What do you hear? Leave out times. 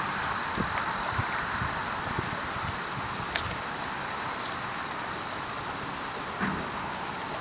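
Steady high-pitched insect hiss from a grassy field, with a few faint scattered clicks and crunches from Weimaraners chewing tomatoes and green peppers.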